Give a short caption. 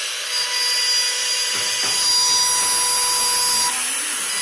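Compact trim router (Makita RT0700C) running and cutting into a wooden leg blank, a steady high whine with the cutting noise rising and falling as the bit is guided along the carving lines.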